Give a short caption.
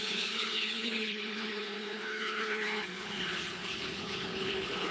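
Several 50cc two-stroke racing motorcycles revving hard, their high-pitched engine notes overlapping and rising and falling as they accelerate and back off through the turns.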